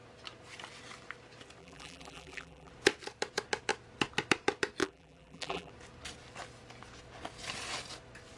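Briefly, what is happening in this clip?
Paper chili seasoning packets being handled and emptied: scattered crinkling rustles.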